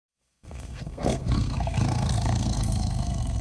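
Bengal tiger roaring: one long, low call that starts about half a second in, grows louder half a second later and holds.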